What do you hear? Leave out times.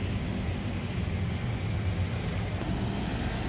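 A motor-vehicle engine running steadily: a low, even hum with no sharp events.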